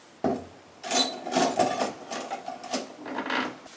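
A small plastic tension rod being handled and wedged into a wooden cabinet: a single knock, then about three seconds of quick, uneven rattling and clicking as it is worked into place.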